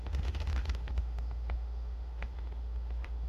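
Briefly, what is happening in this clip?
Handling noise from a phone held close: scattered light clicks and rubbing.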